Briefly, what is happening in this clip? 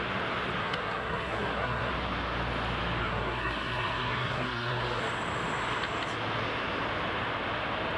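Boeing 787-8 airliner's Rolls-Royce Trent 1000 jet engines running at low taxi power as it taxis and turns onto the runway: a steady jet hiss.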